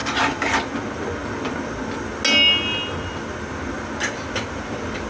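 Metal spoon clinking and scraping against an aluminium pot of melting butter, several light clicks, then one sharp metallic clang with a short ringing tone about two and a half seconds in, followed by a couple of faint ticks.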